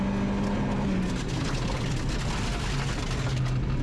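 Volvo 240 rally car's engine at speed, heard from inside the cabin. It holds a steady high pitch, drops off about a second in, then settles into a lower steady pitch near the end.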